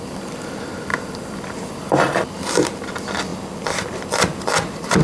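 Chef's knife mincing garlic cloves on a wooden cutting board: a run of sharp knocks of the blade on the board, starting about two seconds in and coming at uneven intervals.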